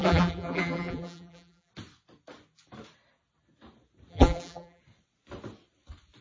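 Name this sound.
refrigerator door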